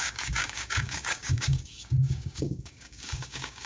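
Scissors snipping along the edge of a plastic bubble mailer in a quick, irregular run of cuts, with crinkling plastic and a few dull handling thumps.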